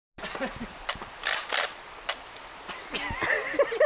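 Four short, sharp cracks from a 12-gauge pump-action shotgun, the middle two close together.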